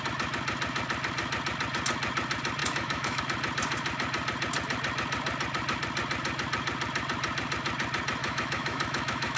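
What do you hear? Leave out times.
HINOTA walking tractor's single-cylinder diesel engine running steadily with an even chugging beat.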